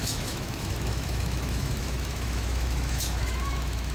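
Steady low hum of pneumatic spray equipment, with two short hisses of air about three seconds apart.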